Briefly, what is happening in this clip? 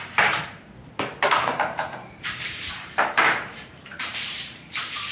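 Plastic-bristled broom brushing across a tiled floor in repeated short swishing strokes.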